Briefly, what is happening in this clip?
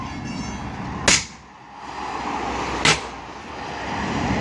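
Steel tools striking a truck wheel's rim and lock ring as the ring is worked off.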